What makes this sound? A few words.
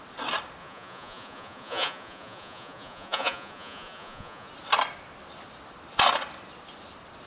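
shovel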